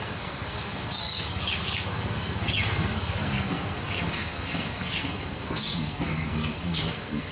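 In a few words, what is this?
animal calls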